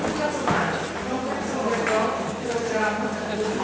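Indistinct speech echoing in a large hall, with a background murmur of other voices in the room and one short knock less than a second in.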